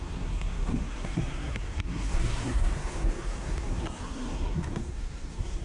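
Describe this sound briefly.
Volvo XC40's power tailgate closing under rumbling wind and handling noise on the camera's microphone, with scattered clicks and knocks as someone moves around the car and climbs into the back seat.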